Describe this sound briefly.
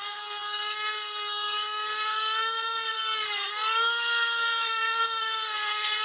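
Dremel rotary tool with an abrasive grinding stone running at high speed, grinding jagged edges of sheet-metal chassis flat. The high motor whine dips and recovers with the pressure on the metal.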